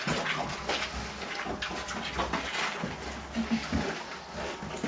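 Footsteps on a dirt floor, with scattered faint knocks and rustles and a brief animal sound about three and a half seconds in.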